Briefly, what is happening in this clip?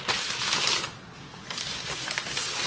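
Baking paper crinkling and rustling as hands roll puff pastry up inside it.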